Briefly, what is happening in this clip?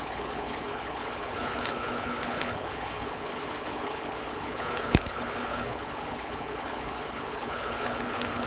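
Arc of a Miller Thunderbolt 250 AC stick welder crackling steadily as an electrode runs a bead on thin plate, with a few sharp pops.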